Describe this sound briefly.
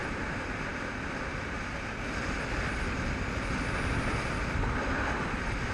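Motorcycle cruising at steady road speed, heard from a helmet-mounted camera: a steady rush of wind and road noise over the engine.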